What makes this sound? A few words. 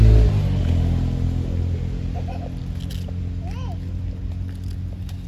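vehicle engine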